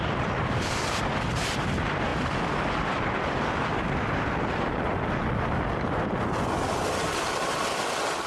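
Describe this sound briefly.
Heavy wind buffeting on the microphone of a 360 camera carried by a skier running fast downhill, mixed with skis hissing over the snow.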